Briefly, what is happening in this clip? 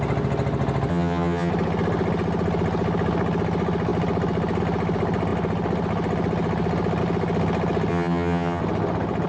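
A small wooden river boat's engine running steadily underway, with a rapid, even chugging.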